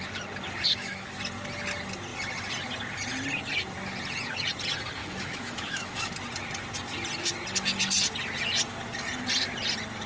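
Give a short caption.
Pet budgerigars chirping and chattering in a cage.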